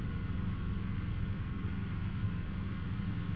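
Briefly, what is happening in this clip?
Schweizer 300 helicopter's piston engine and rotors running steadily in cruise flight, heard from inside the cockpit as a loud, even drone with constant tones.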